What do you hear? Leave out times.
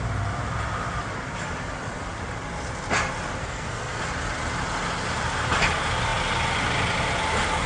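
British Rail Class 144 Pacer diesel multiple unit running slowly into the station: a steady low underfloor diesel drone.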